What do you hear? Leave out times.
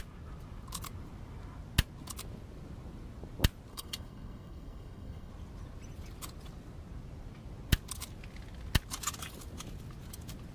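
A series of sharp, irregularly spaced clicks and knocks.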